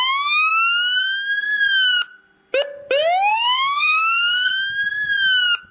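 Emergency vehicle siren giving two rising wails. Each climbs steadily in pitch for about two seconds, dips a little and then cuts off sharply. A short blip comes between the two wails, about two and a half seconds in.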